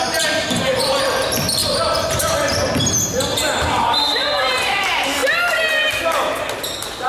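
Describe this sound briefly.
A basketball bouncing on a hardwood gym floor during play, with indistinct voices of players and spectators calling out, echoing in a large gym.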